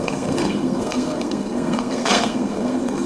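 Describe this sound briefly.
Ragdoll kittens eating from a dish on a tile floor.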